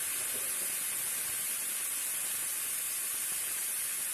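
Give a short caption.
Chopped raw banana pieces dropped into hot oil in a frying pan.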